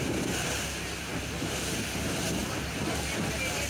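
Wind gusting on the microphone over the wash of sea water, an uneven rushing noise that swells and eases.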